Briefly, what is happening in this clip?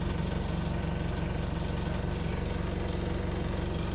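Diesel engine of a single-deck bus, heard from inside the passenger cabin. It runs steadily.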